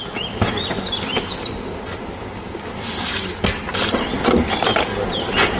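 Outdoor ambience of birds chirping in short calls over a faint background hum of insects, with a few sharp knocks from about three and a half seconds in, the loudest about four and a half seconds in.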